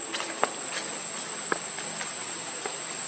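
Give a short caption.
Steady high-pitched insect drone over outdoor hiss, with a few short clicks.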